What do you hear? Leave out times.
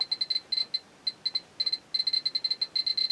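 Ecotest Terra-P dosimeter's piezo beeper sounding one short high beep per detected particle.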